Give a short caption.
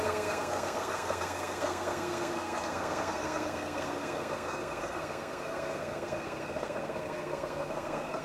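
Variable-speed Bridgeport milling machine head running in reverse. Its motor and drive whine rises in pitch as it spins up.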